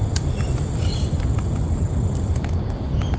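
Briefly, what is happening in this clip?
Outdoor ambience.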